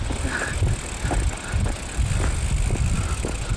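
Mountain bike being walked along a paved path: scattered clicks and rattles over a low rumble.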